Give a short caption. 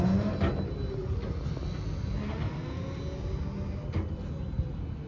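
Electric tricycle setting off and driving away.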